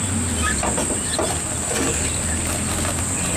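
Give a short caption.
Steady high-pitched insect chorus.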